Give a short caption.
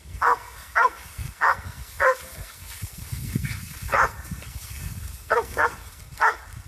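Dog barking, about ten short barks with uneven gaps, several coming in quick pairs.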